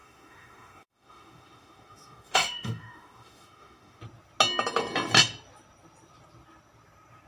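Pot lid being set onto a black cooking pot: a sharp clink about two and a half seconds in, then a cluster of clattering metal clinks nearly two seconds later as the lid settles into place, over a faint steady hum.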